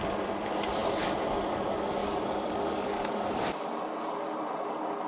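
Steady hiss of a security camera's microphone picking up a quiet room, with a few faint rustles; about three and a half seconds in it cuts to a quieter room tone.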